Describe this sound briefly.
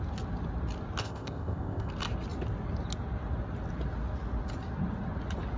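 Plastic fork picking at salad leaves in a plastic takeout container, and chewing of crisp lettuce: scattered small clicks and crunches over a steady low hum of traffic.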